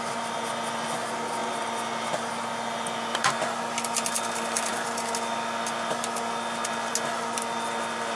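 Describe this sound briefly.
Steady low room hum with scattered clicks and knocks: a metal hex key turning bolts into a pinewood changing-table frame.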